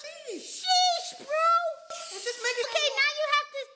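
High-pitched voices talking, with a short spray hiss from an aerosol can about halfway through.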